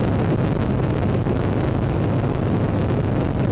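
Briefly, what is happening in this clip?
Motorcycle engine running steadily at road speed, heard from a camera mounted on the bike, with heavy wind rush on the microphone.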